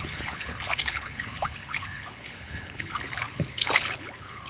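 Wooden paddle working the water beside a woven coracle: scattered small splashes and drips from the strokes, with the loudest splash about three and a half seconds in.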